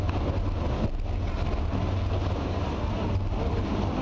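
Boat's engine running steadily, a low drone under an even rush of noise from wind and water.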